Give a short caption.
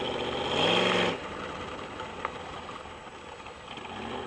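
Boss Hoss motorcycle's 8.2-litre Chevrolet big-block V8 pulling hard under acceleration. It comes in suddenly, dips briefly.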